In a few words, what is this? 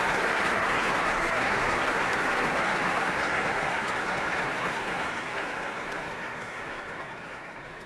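audience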